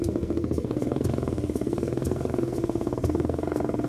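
Small motorcycle engine running at a steady low speed, with a fast, even firing pulse.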